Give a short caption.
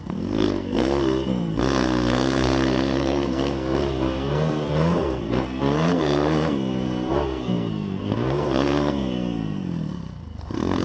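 Motocross bike engine heard up close from the bike, revving up and down as the rider accelerates and shifts through the gears, with three brief drops in revs where the throttle is rolled off.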